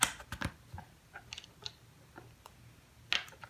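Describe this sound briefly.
Small plastic interlocking building blocks being pressed together and handled on a tabletop: irregular soft clicks and taps.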